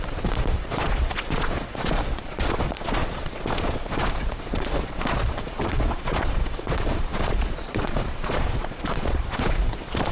This is me hiking in the forest :-)